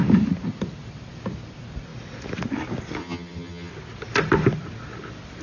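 A white plastic water jug being handled and turned over by hand on a wooden workbench: soft rubbing and light taps, with two sharp knocks close together about four seconds in.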